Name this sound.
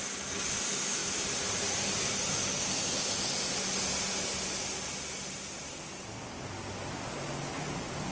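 balancing machine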